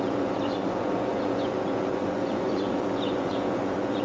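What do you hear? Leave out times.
Steady low hum and hiss of room tone.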